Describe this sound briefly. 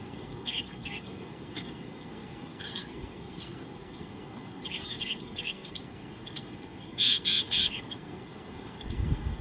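Wild birds chirping and calling.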